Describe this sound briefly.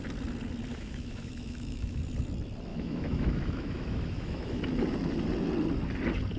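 Mountain bike rolling fast downhill over grass and dirt.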